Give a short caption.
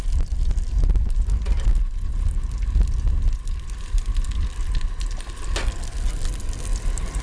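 Wind buffeting the microphone, a loud, gusty low rumble with a few faint clicks over it.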